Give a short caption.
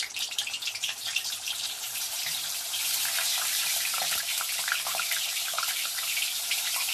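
Whole tomatoes frying in hot oil in an aluminium kadai: a steady sizzle with fine crackling throughout.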